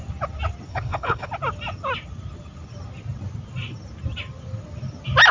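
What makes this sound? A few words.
grey francolin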